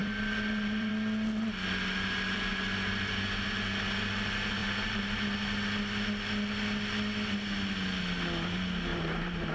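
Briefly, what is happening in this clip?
Engine of a Reynard Formula Ford 1600 racing car, a 1.6-litre Ford Kent four-cylinder, heard on board at racing speed. The revs climb steadily.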